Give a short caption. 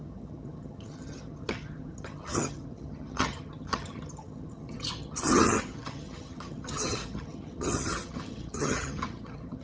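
Close-up eating sounds of Korean thin wheat noodles in anchovy broth.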